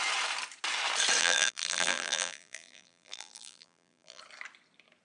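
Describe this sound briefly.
A run of kitchen handling sounds: water being poured, including into a plastic ice cube tray, and dishes and glassware being set down and moved. These come as short noisy bursts.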